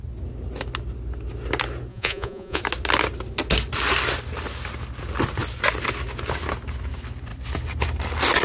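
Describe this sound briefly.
Packaging being handled: plastic film and tissue paper crinkling and rustling in short bursts, with scattered clicks and taps.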